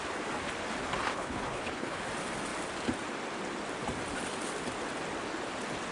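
Steady rushing of a creek, with a few faint knocks as a dirt bike is shimmied onto a hitch-mounted carrier.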